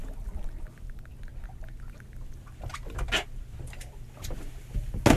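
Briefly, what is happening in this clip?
Knocks and clatter of handling on a small fishing boat.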